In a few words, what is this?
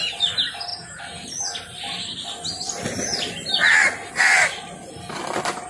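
crow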